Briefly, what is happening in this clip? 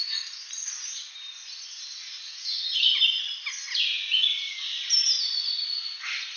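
Garden birdsong: several small birds chirping and singing in short, high phrases, coming and going in waves, with almost no low sound beneath them.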